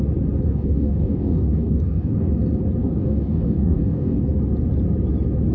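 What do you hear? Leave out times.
Steady drone of jet engines and rushing air inside the cabin of an easyJet Airbus A320-family airliner, heard from a window seat over the wing as it climbs. A deep, even rumble, with no change in pitch or level.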